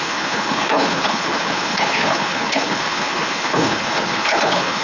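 A few irregular sharp clicks and light knocks from handling the clear plastic roof panel on the wooden cab frame. The loudest comes about a second in, and a quick run of three comes near the end.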